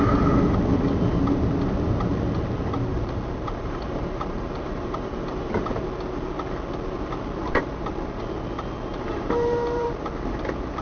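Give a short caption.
Car cabin noise while driving in city traffic.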